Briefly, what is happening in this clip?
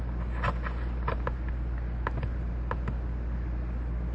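Light clicks from the VR headset's controls as its app menu is scrolled, about a dozen at irregular intervals, over a steady low hum.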